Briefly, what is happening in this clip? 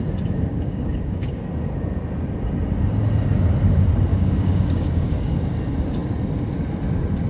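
Road noise heard inside a car's cabin while driving at highway speed: a steady low rumble from tyres and engine, with a few faint clicks.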